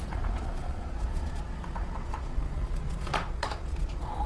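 Computer keyboard keys pressed a few at a time while code is deleted and selected in an editor, with two louder key strikes a little after three seconds in.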